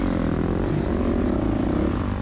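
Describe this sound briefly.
Off-road dirt bike engine revving, the throttle opened and closed over and over so the pitch keeps rising and falling, working on a climb up a steep trail.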